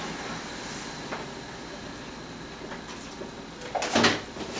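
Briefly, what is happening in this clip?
Knocks, clunks and clatter from handling a stainless-steel centrifugal juicer and its parts.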